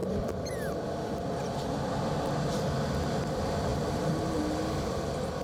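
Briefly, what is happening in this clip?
Steady road and engine noise heard from inside a moving car's cabin.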